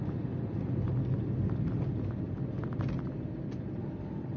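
Car's engine and tyre noise heard from inside the cabin while driving slowly in town traffic: a steady low rumble.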